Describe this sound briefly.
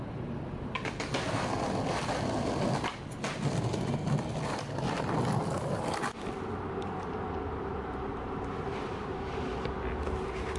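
Skateboard wheels rolling over stone paving in several long runs, with a few sharp clacks of the board between them.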